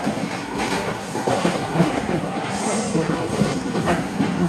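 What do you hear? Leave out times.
Running noise inside an electric commuter train car.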